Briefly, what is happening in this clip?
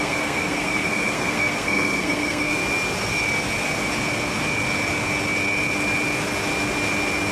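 Rotary drum dryer plant machinery running.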